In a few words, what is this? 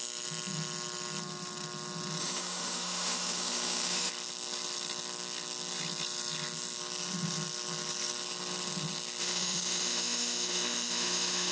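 electric arc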